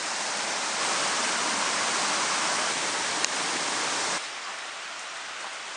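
Steady rushing water noise in a forest, dropping suddenly to a quieter level about four seconds in.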